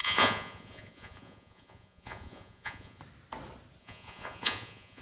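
Steel utensils clinking and tapping against a glass mixing bowl as ragi flour is mixed with water: one sharp ringing clink about a quarter second in, then a scatter of lighter clicks and taps.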